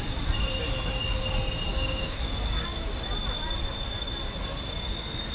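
Passenger train wheels squealing on the rails: several steady high-pitched tones held over the low rumble of the running coach.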